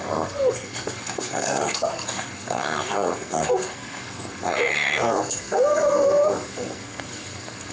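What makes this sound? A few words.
dog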